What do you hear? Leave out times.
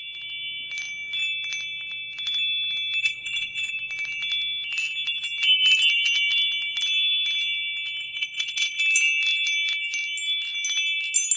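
Chimes tinkling continuously.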